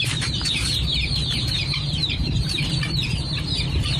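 Chicks peeping: many quick, high, falling cheeps overlapping one another, over a steady low rumble.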